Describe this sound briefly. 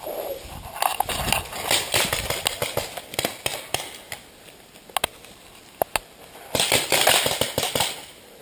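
Paintball markers firing: three bursts of rapid pops.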